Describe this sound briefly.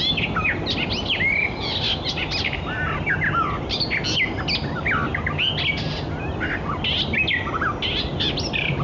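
Icterine warbler singing: a rapid, unbroken stream of varied chattering and whistled notes with quick up-and-down glides, over a faint steady background hiss.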